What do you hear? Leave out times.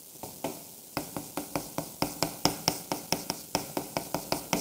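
Chalk writing on a chalkboard.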